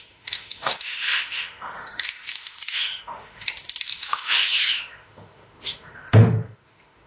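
Steam iron hissing in three bursts of about a second each as it is pressed onto the fabric seams, then a single thump near the end.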